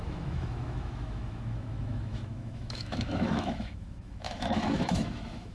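Old wooden hand planes being handled and shifted on a wooden shelf, with two short scraping scuffs about three and four and a half seconds in, over a steady low rumble.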